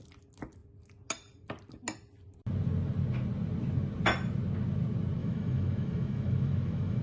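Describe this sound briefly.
Metal spoon clinking and scraping against a ceramic bowl while stirring chicken pieces in a thick marinade, in irregular sharp clinks.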